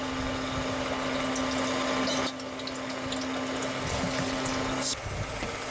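Distilled diesel-fraction oil trickling from a copper tube into a plastic jerry can, with a steady hum underneath and a few light clicks. A brief rustling noise sounds about five seconds in.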